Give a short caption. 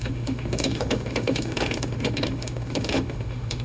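Ice cubes clinking irregularly against a glass mug as an iced matcha latte is stirred with a metal spoon and frothed matcha is poured in over the ice and milk. A steady low hum runs underneath.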